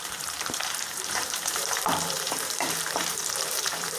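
Sliced onions sizzling in hot sesame oil in a non-stick kadai while a wooden spatula stirs them. The spatula clicks and knocks against the pan, with the sharpest knock about two seconds in.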